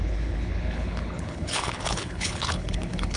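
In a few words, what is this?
footsteps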